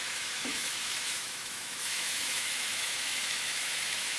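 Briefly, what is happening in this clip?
Vegetables sizzling steadily as they fry in a frying pan, with a spatula stirring them and tapping the pan a few times.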